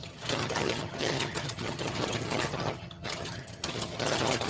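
Irregular rustling and crinkling as a cross-stitch project is handled, with scattered light crackles throughout.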